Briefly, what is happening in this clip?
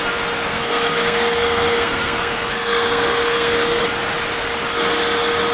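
Band sawmill running and sawing boards from a large log.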